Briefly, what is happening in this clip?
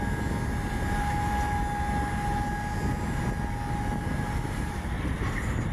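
Steady loud rumble of a tugboat's engines with wind rushing over the microphone.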